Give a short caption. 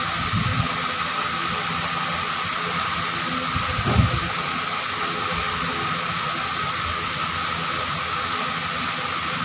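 Steady background hum and hiss, with a few soft knocks now and then.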